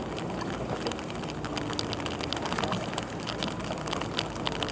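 Rain pattering on a fishing boat and the angler's rain gear, many small irregular taps over a steady wash of noise, with the boat's engine humming low underneath.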